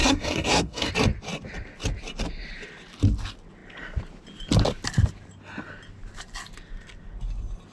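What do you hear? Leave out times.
A hand saw cutting through branch wood in quick, even back-and-forth strokes, in two spells with a pause between them.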